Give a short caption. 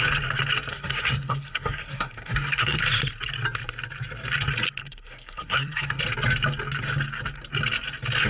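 A flock of galahs at a feeder, screeching and chattering close up, with many sharp clicks from beaks pecking and scraping at the tray and seed.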